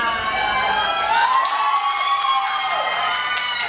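Several voices shouting long, drawn-out cheers over one another, celebrating a goal just scored.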